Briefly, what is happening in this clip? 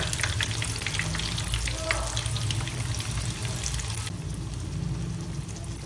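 Breadcrumb-coated chicken-and-potato shami kababs shallow-frying in hot oil in a pan: a dense crackling sizzle with sharp pops. The oil has been heated well to brown the coating quickly.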